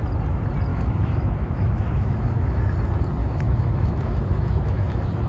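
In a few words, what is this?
background noise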